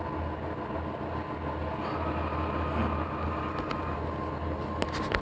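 Steady low hum and hiss of a small room's background noise, with a few faint clicks near the end.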